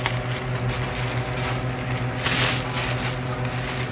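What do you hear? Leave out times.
Tissue paper and packaging rustling and crinkling as they are handled, in scattered bursts, over a steady low hum.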